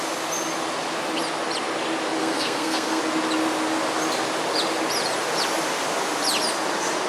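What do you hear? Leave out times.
Steady outdoor background hum, like distant city traffic, with many short, high-pitched chirps that slide downward, scattered throughout.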